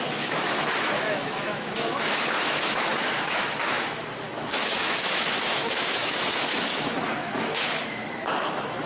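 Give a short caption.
Strings of firecrackers going off in a loud, dense, continuous crackle of rapid bangs, with a few short lulls.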